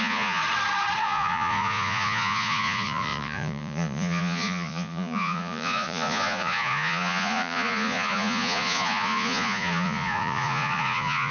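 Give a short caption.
Nissan Skyline R32 GTS-t's turbocharged straight-six revving hard, its pitch rising and falling again and again as the rear tyres spin through a burnout. Under it runs a continuous screech of tyre rubber.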